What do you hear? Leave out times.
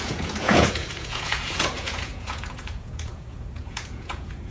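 Light crinkling and clicking handling sounds, close by, in two spells.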